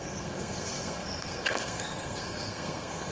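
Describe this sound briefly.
Woodland ambience: small birds chirping over a steady background hiss.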